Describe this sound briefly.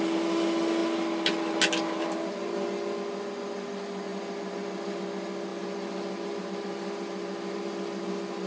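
A Liebherr crane's engine and hydraulics running steadily under load as it lifts a heavy steel coil, heard from inside the cab.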